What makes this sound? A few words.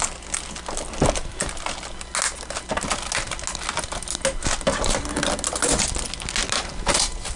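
plastic packaging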